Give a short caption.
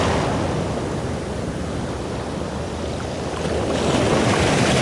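Ocean surf breaking on a beach.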